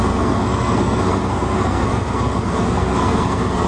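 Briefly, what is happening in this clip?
Grumman Ag-Cat crop-duster's engine running steadily: a loud, even drone.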